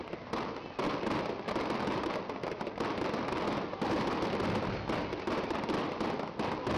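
Aerial fireworks bursting overhead: loud, dense crackling with many closely overlapping bangs and pops from the shells and crackling stars.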